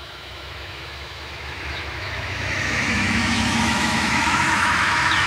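A passing vehicle: an even noise with a low rumble that swells over about three seconds and stays loud through the second half. A few faint short bird chirps sound above it.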